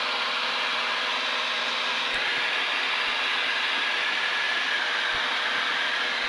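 Steady cabin drone of a single-engine light airplane's piston engine and propeller in level cruise, heard from inside the cockpit.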